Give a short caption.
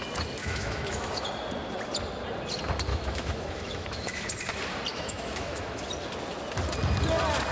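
Fencers' footwork on the piste: stamping thuds, shoe squeaks and sharp clicks of blade and equipment, echoing around a large sports hall, with faint voices behind.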